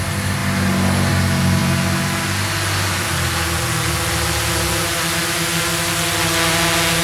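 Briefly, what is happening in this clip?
Quadcopter's four DYS D4215 650kv pancake brushless motors spinning 10x4.7 inch propellers in flight and hover: a steady, multi-tone propeller buzz whose pitches shift slightly as the motors adjust. It grows louder as the craft comes in close.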